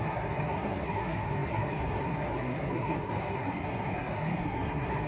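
Singapore MRT Circle Line train running, heard inside the passenger car: a steady rumble with a constant hum near 1 kHz, and a couple of faint short hisses about three and four seconds in.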